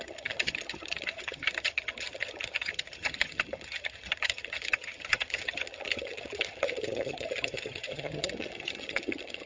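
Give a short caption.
Underwater crackling of snapping shrimp on a rocky reef: a dense, continuous crackle of tiny sharp clicks.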